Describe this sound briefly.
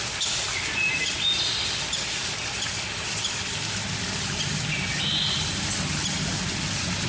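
Birds chirping over a steady outdoor ambience.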